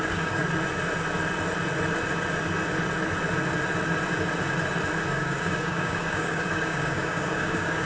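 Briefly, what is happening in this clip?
Panasonic countertop blender running steadily while it blends peach, banana and mango into a smoothie: a motor hum with a high whine.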